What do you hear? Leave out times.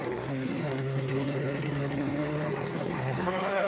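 Air-cooled inline-four engine of a Honda CB900F racer heard from on board at race pace, with wind rush.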